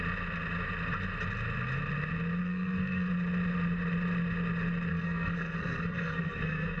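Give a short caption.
360 sprint car's 360-cubic-inch V8 running steadily, heard from the cockpit.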